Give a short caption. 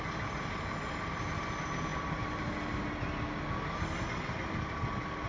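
A heavy diesel engine idling steadily, with a steady high whine running over it that wavers slightly in pitch.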